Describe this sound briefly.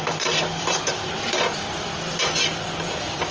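Perforated steel spatula stirring and scraping grated dry coconut as it dry-roasts in a nonstick frying pan, with many short scrapes and taps on the pan.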